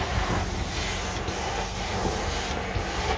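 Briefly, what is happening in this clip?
Carpet-extraction wand hissing as it is pulled across wet carpet, with a steady low hum of the machine underneath.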